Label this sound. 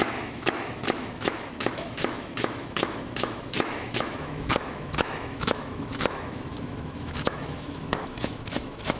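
knife chopping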